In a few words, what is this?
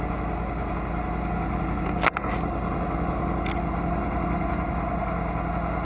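motorcycle engine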